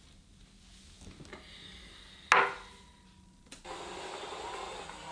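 A single sharp knock with a brief ringing, a hard object set down on a wooden table, about two seconds in. From about three and a half seconds in, a steady muffled noise follows.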